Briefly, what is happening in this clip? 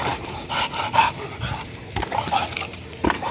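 Old English bulldog panting hard in short, irregular breaths, with a few short thuds.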